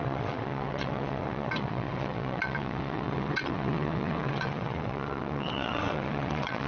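Steady rumble of street traffic, with a light sharp tap about once a second.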